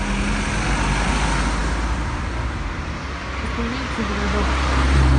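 Car traffic on a town street: steady road and engine noise, with a car's low engine rumble growing louder over the last couple of seconds as it comes close. Brief voices near the end.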